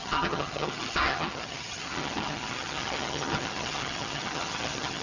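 Steady rush of flowing water, with a few short splashes and knocks in the first second and a half.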